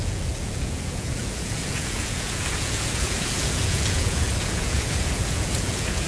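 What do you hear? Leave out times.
Mistral wind gusting through a dense stand of dry giant reed (canne de Provence, Arundo donax), a steady rustling hiss over a low rumble.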